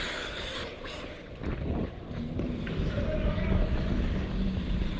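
Skating on an ice rink heard from a helmet-mounted camera: wind rumbling on the microphone as the skater moves, with a hissing scrape of skate blades on the ice in the first second.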